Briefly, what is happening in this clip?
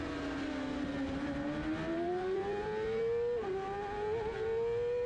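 Onboard sound of a supersport racing motorcycle's engine at full throttle on track, over wind rush.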